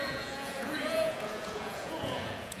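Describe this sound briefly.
Overlapping shouts from spectators and coaches in a large echoing gym, none of them clear words.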